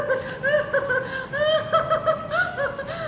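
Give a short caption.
A young woman laughing hard and without a break, in a long run of quick, short laughs.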